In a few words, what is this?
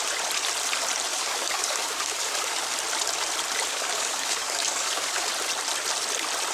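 stream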